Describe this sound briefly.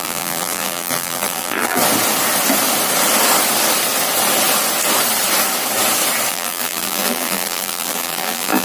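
Grated carrots sizzling in a kadhai while a spatula stirs milk powder through them.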